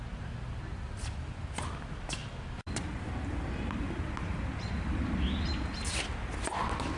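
Tennis ball knocking against racket strings and the hard court, a handful of separate sharp hits a second or so apart, the loudest near the end.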